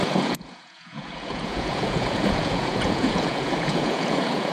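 Shallow rocky creek rushing over riffles and stones, a steady wash of water. About half a second in the sound drops out suddenly, then fades back up within a second or so.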